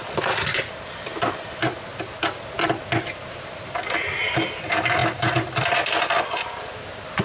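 The plastic front panel of a CD player being worked loose from its metal chassis by hand: scattered sharp clicks and knocks, with a busier run of clicks past the middle.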